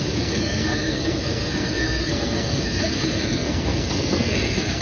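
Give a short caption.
CSX SD70MAC diesel locomotive sounding its horn in long blasts as it approaches.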